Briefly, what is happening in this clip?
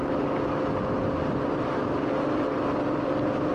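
Motorboat engine running steadily with the boat under way, a constant drone over a rushing wash of wind and water.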